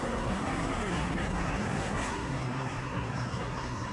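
Loud, steady street traffic noise, starting abruptly.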